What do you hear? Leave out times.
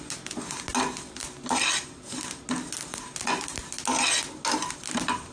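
Steel ladle stirring and scraping seeds and dry coconut pieces around a dry nonstick pan as they roast, making a run of irregular clicks and scrapes.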